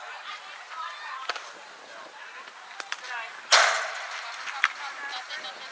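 A pitched softball striking with one sharp, loud smack about three and a half seconds in, amid scattered chatter from players and spectators. A lighter click follows about a second later.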